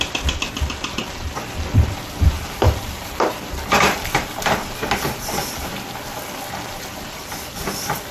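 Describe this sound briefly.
A silicone-coated whisk scraping and tapping against a nonstick saucepan as flour is whisked into melted butter to make a roux.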